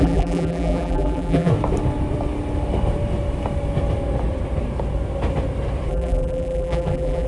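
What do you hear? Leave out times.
Tobu 10030 series field-chopper electric train running, heard from inside motor car MoHa 15663.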